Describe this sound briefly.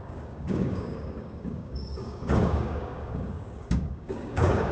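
Squash rally.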